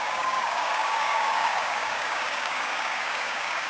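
Audience applauding steadily after a point in a sermon.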